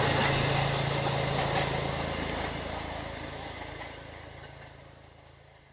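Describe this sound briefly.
A railway section car's small engine runs with a steady low hum as it travels along the track, fading steadily away. An occasional faint click comes from the wheels on the rails.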